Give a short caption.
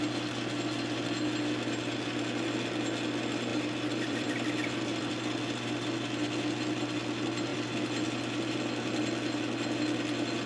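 A few scattered clicks and knocks.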